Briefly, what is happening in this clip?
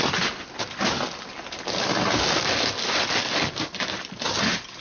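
Plastic sheeting on bags of rotted-straw mushroom compost crinkling and rustling irregularly as it is pulled and torn open by hand.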